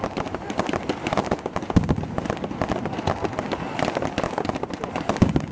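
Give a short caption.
Aerial fireworks bursting overhead: dense, continuous crackling and popping.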